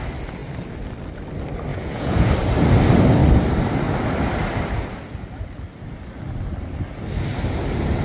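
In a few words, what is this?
waves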